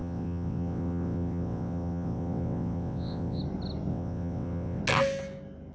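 A single shot from a PCP air rifle about four and a half seconds in: one sharp crack that dies away quickly with a brief ringing tone.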